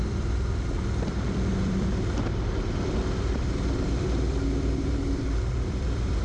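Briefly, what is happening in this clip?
Motorcycle engine running at a steady cruise, mixed with the rush of wind and road noise on a camera mounted low near the front wheel.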